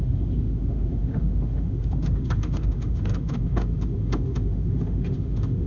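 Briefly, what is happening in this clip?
Steady low rumble of a car heard from inside its cabin.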